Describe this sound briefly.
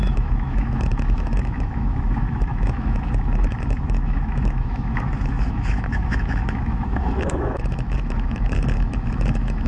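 Velomobile rolling along an asphalt cycle path at about 30 km/h: a steady, loud rumble of tyres and drivetrain heard from inside the shell.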